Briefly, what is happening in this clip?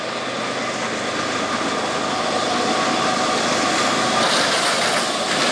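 CSX freight train led by GE diesel locomotives approaching.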